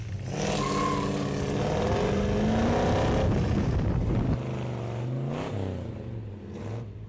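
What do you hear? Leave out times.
Muscle car engines running loud through performance exhausts, revving up and down several times, with abrupt changes from one car's sound to another.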